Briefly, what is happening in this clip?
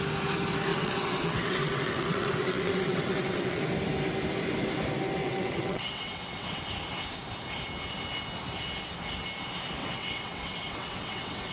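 F/A-18 Super Hornet jet engines running on a carrier flight deck, a steady high whine over a rushing roar.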